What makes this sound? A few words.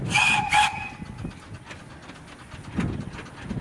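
steam train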